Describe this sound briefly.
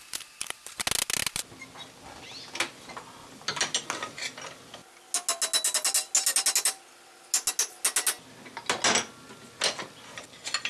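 Hand hammer tapping on a small metal grille bracket: scattered single taps and quick runs of light blows.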